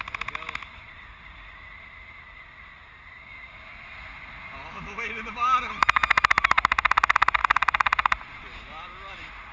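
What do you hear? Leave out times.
Wind rushing over the microphone in paraglider flight.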